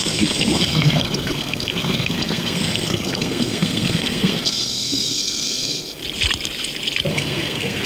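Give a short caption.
Scuba breathing through a regulator underwater.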